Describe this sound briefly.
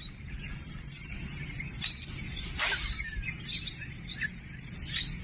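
Outdoor insect and bird sounds over flooded grassland.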